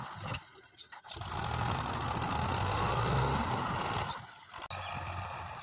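Belarus 510 tractor's diesel engine running under load as it tows a trailer heaped with soil, its pitch rising and falling in the middle, with two brief drops in level.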